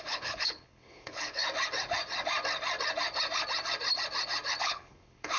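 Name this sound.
file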